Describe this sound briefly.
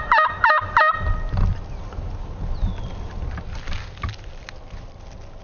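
Wild turkey calling: several runs of rapid yelps and cutting notes, some slurred into gobbles, from birds and hunters' calls answering each other.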